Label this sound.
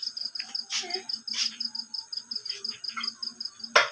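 cricket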